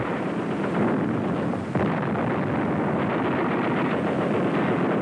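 Continuous battle noise: rapid gunfire crackling over a steady rumble.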